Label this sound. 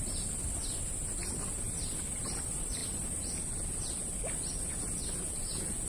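birds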